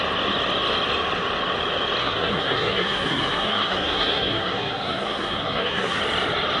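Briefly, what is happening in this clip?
Steady drone of marine diesel engines working, with several whining tones that slowly drift in pitch. This is typical of harbour tugs pushing a large container ship in to berth.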